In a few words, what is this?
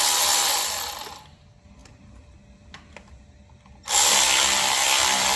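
power driver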